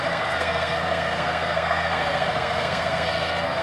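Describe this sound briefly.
Allis-Chalmers 200 tractor's turbocharged six-cylinder diesel running steadily under load while pulling a tandem disk through the soil.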